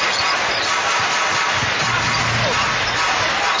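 Steady arena crowd noise in a large hall, with a basketball being dribbled on the court.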